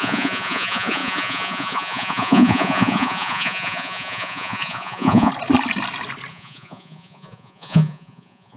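Toilet flushing: a rush of water for about seven seconds that tails off, followed by a short thump near the end.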